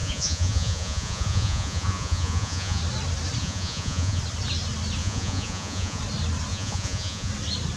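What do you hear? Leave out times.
Small birds chirping in the background: many short, high chirps scattered throughout.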